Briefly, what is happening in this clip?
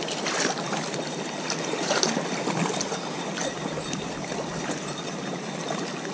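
Choppy water lapping and splashing steadily, with many small splashes throughout.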